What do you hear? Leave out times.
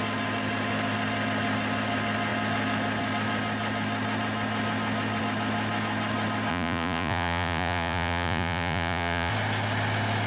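JCB Fastrac 8250 tractor's engine running steadily under load while it powers a PTO-driven FAE mulcher shredding brush, a continuous machine hum.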